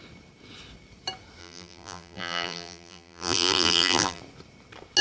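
A person slurping soup broth from a metal spoon: a loud slurp about three and a half seconds in, then a second, shorter slurp near the end, after a few faint mouth clicks.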